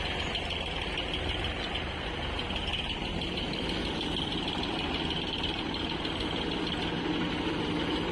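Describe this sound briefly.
Diesel engines running steadily.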